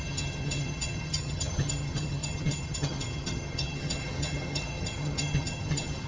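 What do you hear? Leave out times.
Freight train's railroad tank cars rolling past: a steady low rumble of steel wheels on rail, with irregular thuds and clicks as the wheels cross the rail joints.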